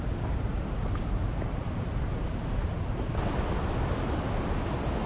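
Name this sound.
ambient noise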